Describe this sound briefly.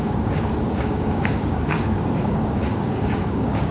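Insects chirping.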